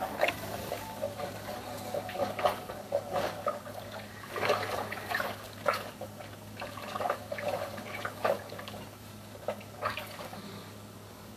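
Wooden spoon stirring thick simmering syrup in a metal pot: irregular wet sloshing and scraping strokes that thin out about nine and a half seconds in. A steady low hum runs underneath.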